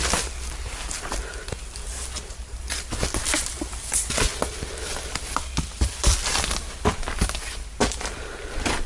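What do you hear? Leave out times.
Footsteps of a person walking a forest trail over leaf litter, twigs and gravel, an uneven run of scuffs and sharp snaps.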